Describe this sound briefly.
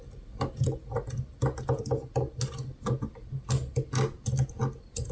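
Quick, irregular small metallic clicks and scrapes of a shallow hook pick working the pins of an LZ brass euro profile cylinder lock, held under tension by a long tension wrench in the top of the keyway.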